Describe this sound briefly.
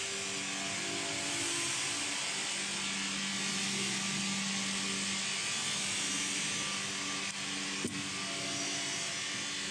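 Electric drive motors of a stainless-steel dual-shaft paste mixer running: a steady whirring with a hum that comes and goes.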